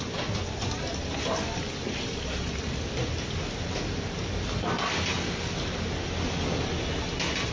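Stainless steel bowls and a steel tray clanking and knocking as they are picked up and set down, a handful of separate clatters with the loudest about five seconds in, over steady background noise.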